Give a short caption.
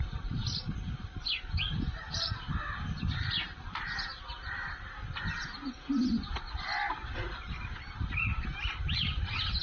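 Birds chirping.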